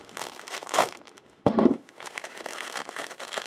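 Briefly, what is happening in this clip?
Plastic shrink wrap crinkling and crackling as hands pull it open and off a wrapped pack of cards.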